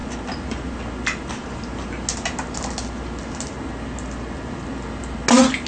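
A person drinking from a plastic drink bottle: faint small clicks and crackles of the bottle being handled, then a short sharp sound as the drink ends and a breathy exhale about a second later.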